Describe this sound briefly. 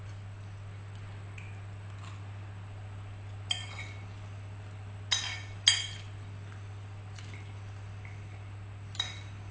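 A metal spoon clinks and scrapes against a ceramic plate while someone eats. About half a dozen sharp clinks ring briefly.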